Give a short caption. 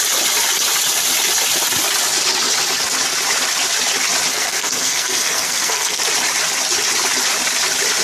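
Small waterfall spilling down a rock face onto stones and into a shallow pool.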